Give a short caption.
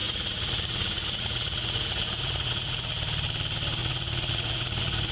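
Hammer mill running steadily, driven by its small engine, while grain is fed into the hopper and ground to flour. It makes a constant high-pitched whine over a low engine drone.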